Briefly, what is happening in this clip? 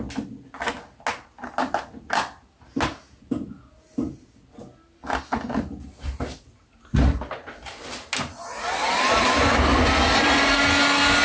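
Scattered light knocks and clicks.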